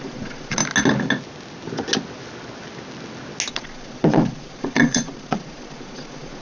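Several sharp metallic clicks and clinks from small hand tools being handled, including flush side cutters snipping a length of copper solder wick, over a steady hiss.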